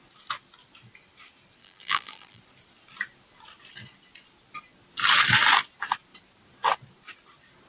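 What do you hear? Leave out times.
Crisp fried banana-leaf chips (keripik daun pisang) crunching.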